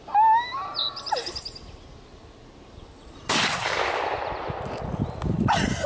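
A single gunshot from a shoulder-fired long gun about three and a half seconds in, a sharp crack with an echo trailing off over about a second and a half. A short vocal exclamation comes about half a second in, and more voice near the end.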